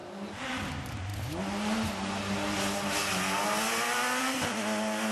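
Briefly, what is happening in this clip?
Rally cars driven hard on a gravel stage: engine notes that drop sharply and climb again several times as the drivers lift off, brake and change gear, over a hiss of tyres on gravel.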